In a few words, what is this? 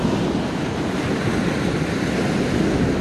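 sea waves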